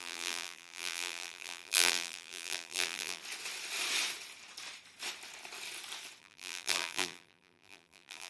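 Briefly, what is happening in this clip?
Crinkling and rustling as an unstitched suit set and its wrapping are handled and unfolded, with a few sharper crackles.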